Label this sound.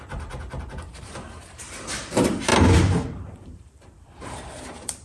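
hand tools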